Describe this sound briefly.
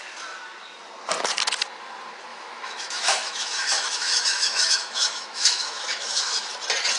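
A fork stirring jello powder in a metal pan, clinking and scraping against the pan in quick, irregular strokes while the powder dissolves.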